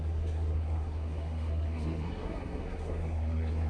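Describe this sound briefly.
Busy street ambience: many people talking at once in a crowd, over a steady low hum of engines from traffic.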